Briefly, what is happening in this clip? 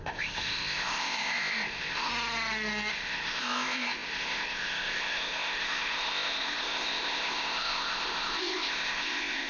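Handheld power carving tool grinding bulk off a wooden carving, its motor pitch dipping and rising as it bites into the wood.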